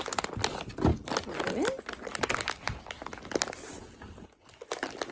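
Crinkling of a plastic dog-treat bag as treats are pulled out, a quick irregular run of crackles and crunches.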